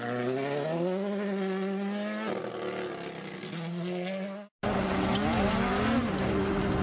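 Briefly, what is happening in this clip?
Toyota Yaris GR Rally1 rally car's turbocharged four-cylinder engine at full throttle. Its pitch climbs through the gears and drops sharply at each shift and braking, with a few sharp cracks along the way. It grows louder as the car comes up the road and passes close by.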